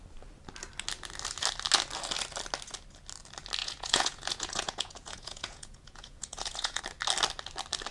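Foil wrapper of a trading-card pack being torn open and crinkled by hand, in irregular bursts of crackling that are loudest about one and a half seconds in and again about seven seconds in.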